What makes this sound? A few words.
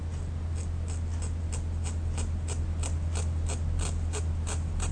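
marker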